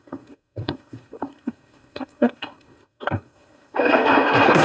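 Thick tomato-and-bread pappa being stirred in a stainless steel pot while olive oil is worked in: a string of soft, irregular taps and squelches, then a louder rush of noise lasting about a second near the end.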